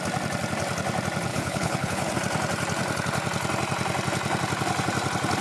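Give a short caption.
Small diesel engine of a walk-behind double-drum vibratory road roller running steadily as the roller compacts a crushed-stone path, growing louder as it comes closer.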